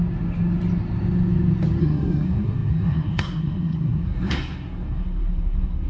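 A few sharp metallic clinks and taps as parts are handled on a tractor's diesel engine, the loudest two near the middle, over a steady low hum.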